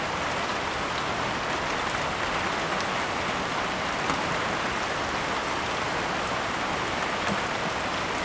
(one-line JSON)
{"title": "Ascolto il tuo cuore, città. I listen to your heart, city. Several chapters **SCROLL DOWN FOR ALL RECORDINGS** - Night on terrace storm under umbrella", "date": "2020-08-24 02:17:00", "description": "\"Night on terrace storm under umbrella\" Soundscape\nChapter VXXVII of Ascolto il tuo cuore, città, I listen to your heart, city\nMonday, August 24stth 2020. Fixed position on an internal terrace at San Salvario district Turin, five months and fourteen days after the first soundwalk (March 10th) during the night of closure by the law of all the public places due to the epidemic of COVID19.\nStart at 02:17 a.m. end at 02:36 a.m. duration of recording 18'57''.", "latitude": "45.06", "longitude": "7.69", "altitude": "245", "timezone": "Europe/Rome"}